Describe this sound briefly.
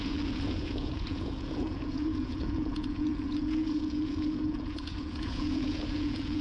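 Wind buffeting the camera microphone and bicycle tyres hissing over wet pavement on a ride in the rain, with a steady hum under the noise.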